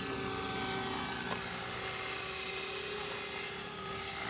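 Electric motor and propeller of an RC FPV Ranger plane in flight, a steady whine.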